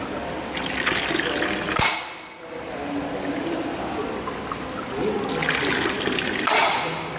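Diya Holmana, a water-driven bamboo see-saw pest scarer: water trickles steadily into the bamboo tube, which tips and falls back with a sharp knock about one and a half seconds in, then empties again with a rush of pouring water and a second loud knock about six and a half seconds in. The knocking is the noise meant to scare pests from the fields. A few short high chirps come near the end.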